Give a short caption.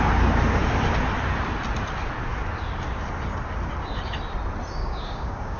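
Outdoor ambience.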